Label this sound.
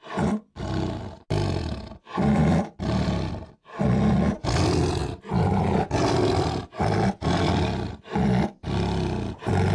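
big cat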